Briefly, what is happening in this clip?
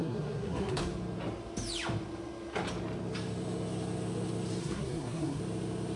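Polar 115X guillotine paper cutter running with a steady machine hum.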